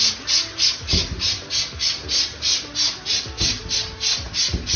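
Trigger spray bottle of Clorox cleaner pumped rapidly, about four hissing squirts a second, onto a moldy shower door track.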